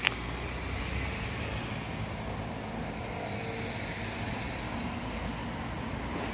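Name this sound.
vehicle horn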